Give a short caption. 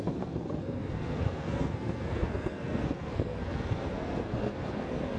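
Motorcycle running at riding speed, its engine mixed with heavy wind buffeting on the microphone.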